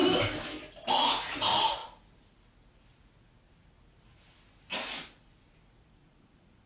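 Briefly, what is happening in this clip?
A person's breathy vocal sounds.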